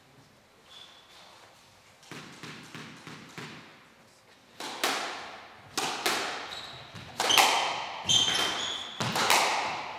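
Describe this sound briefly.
A squash rally.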